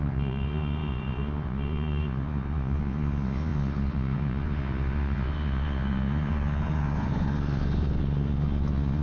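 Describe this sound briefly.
Heavy road traffic of cars, motorcycles and trucks passing: a steady, loud rumble of engines and tyres.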